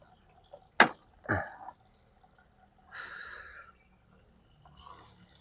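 Handling of a freshly uprooted Podocarpus and its soil-caked root ball: a sharp tap about half a second in, a dull knock just after, and a short rustle of soil and foliage around the middle.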